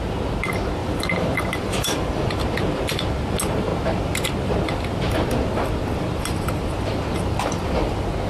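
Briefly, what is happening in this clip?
Tweezers clicking against a glass beaker while lifting a small circuit board out of liquid. Faint, scattered light clicks, a few sharper ones among them.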